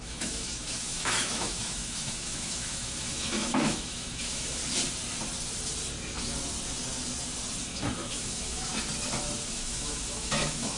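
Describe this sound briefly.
Food frying in hot oil in a pan.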